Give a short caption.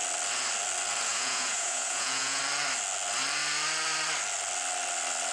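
Two-stroke glow engine of a Tamiya TGX 1/8-scale nitro RC car running with its wheels off the ground: a high, buzzing idle revved up and back down in short blips several times.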